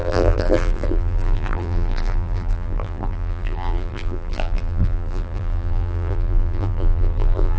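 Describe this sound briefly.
Close-miked eating sounds.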